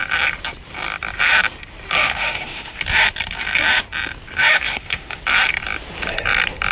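Small ice-fishing reel being cranked by hand while reeling in a hooked ide, giving irregular creaking and scraping bursts, about one or two a second.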